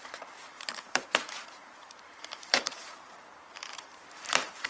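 A small knife blade scraping and chipping thick old primer and paint layers off a plastic car bumper: a handful of separate sharp scrapes and clicks as flakes break away, the loudest about one, two and a half and four and a half seconds in.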